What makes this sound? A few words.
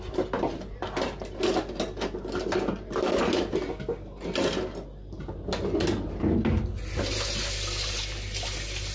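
water tap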